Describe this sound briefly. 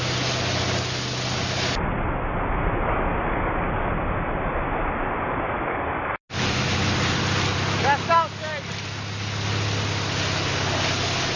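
Towboat engine running at speed with a steady low hum, under the hiss of water spray and rushing wind.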